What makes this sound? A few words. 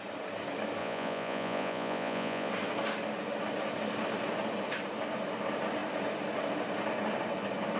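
gas burner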